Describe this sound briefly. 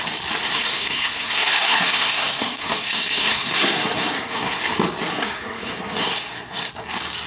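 Hands squeezing and kneading a soap-soaked sponge in thick suds.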